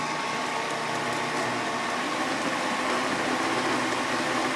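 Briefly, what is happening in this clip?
iRobot Roomba S9+ robot vacuum running: a steady motor whine over a whirring hiss.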